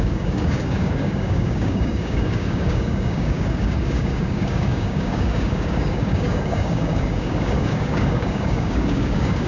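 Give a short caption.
Empty coal hopper wagons of a freight train rolling past: a steady rumble of steel wheels on rail, broken by occasional sharp clacks as the wheels cross rail joints.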